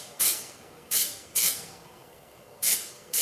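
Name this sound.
airbrush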